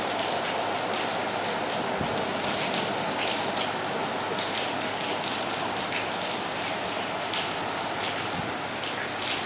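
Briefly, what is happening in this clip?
Rain falling steadily: an even hiss scattered with small drip ticks.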